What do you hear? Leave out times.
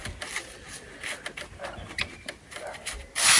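Gloved hands pressing and rubbing soil around a rhododendron planted in a stone urn: a faint scratchy rustling.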